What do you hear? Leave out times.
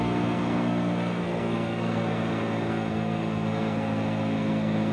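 Suzuki GSX-S150 single-cylinder engine running steadily while riding at road speed.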